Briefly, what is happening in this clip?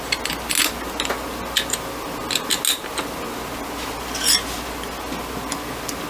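Small steel screws and a screwdriver clicking against a Honda CB650 carburetor's metal float bowl as the bowl screws are started in by hand.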